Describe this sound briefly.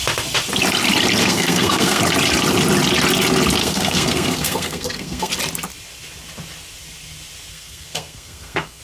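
Water running and splashing during hand washing or filling in a kitchen, with knocks and clatter of dishes and utensils.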